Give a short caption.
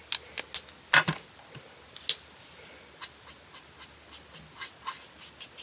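Ohuhu alcohol marker nib stroking and scratching on white card stock.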